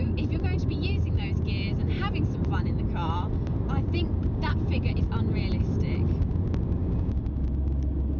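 Steady low drone of a Mini Cooper S R53's supercharged 1.6-litre four-cylinder engine and tyre noise, heard inside the cabin while driving, with a woman talking over it. The drone settles lower about seven and a half seconds in.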